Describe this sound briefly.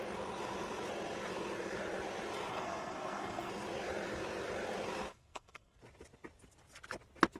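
A small metal tool scraping and clicking against a wired wooden beehive frame and its old comb, with irregular sharp taps.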